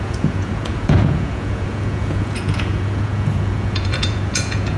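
Metal parts of a Flair 58 manual lever espresso maker knocking and clinking as they are handled and fitted together, with one sharp knock about a second in and scattered lighter clicks after it.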